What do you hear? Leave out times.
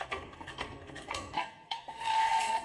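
Metal knocks and clanks of a hydraulic floor jack and steel jack stand being handled and set in place on a tiled floor.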